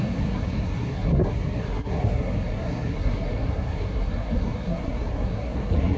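Steady low rumble of a car driving across frozen lake ice, with a short thump about a second in and another near the end.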